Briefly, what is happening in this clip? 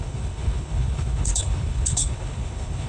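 Computer mouse clicking.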